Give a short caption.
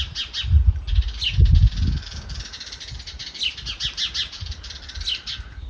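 Small songbirds singing fast trills, each a quick run of high notes, over and over.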